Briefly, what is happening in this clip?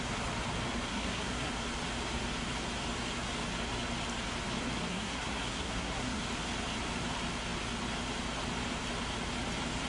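Diesel being pumped into a truck's fuel tank through a dispenser nozzle.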